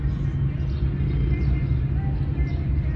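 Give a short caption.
Steady low rumble throughout.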